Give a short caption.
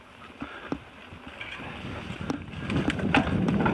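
Onboard sound of a 2018 Orbea Alma H20 29er hardtail mountain bike on dirt singletrack: scattered knocks and rattles from the bike over bumps.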